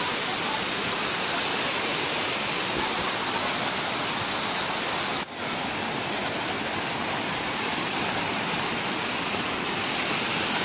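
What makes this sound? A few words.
waterfall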